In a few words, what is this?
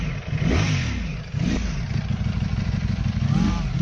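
motorcycle engine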